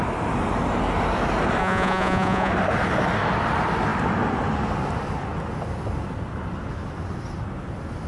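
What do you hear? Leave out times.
Road traffic.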